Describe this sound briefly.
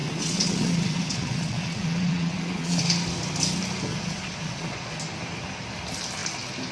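Marinated paneer pieces deep-frying in hot oil: a steady sizzle with sharper crackles now and then. The oil is well heated.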